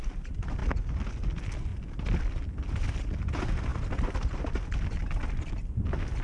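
Wind buffeting a ride-mounted camera's microphone over the rumble, rattle and knocks of a bike descending fast on a wet dirt trail.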